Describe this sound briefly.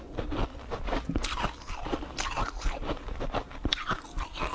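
Close-miked biting and chewing of refrozen freezer frost ice: a dense run of crisp crunches, one bite after another.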